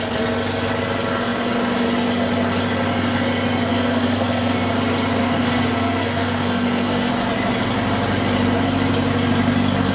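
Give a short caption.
A 1948 Farmall Cub's four-cylinder flathead engine idling steadily just after a cold start in freezing weather.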